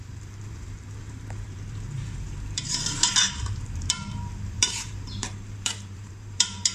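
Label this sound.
stirring spoon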